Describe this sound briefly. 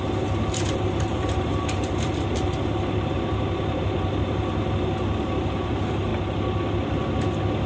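KiHa 120 diesel railcar's engine idling steadily with the car standing still, heard from inside the cabin.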